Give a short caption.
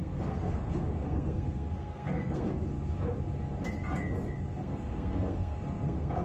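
Heavy anchor chain clanking link on link as it is heaved in and drops into a steel chain locker, with irregular sharp metallic clanks over a steady loud mechanical rumble.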